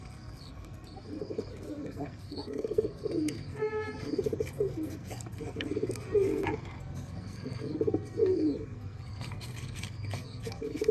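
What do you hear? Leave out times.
Pigeons cooing.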